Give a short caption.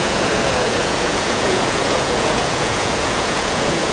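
Whitewater rapids rushing over rocks in a steady, unbroken rush.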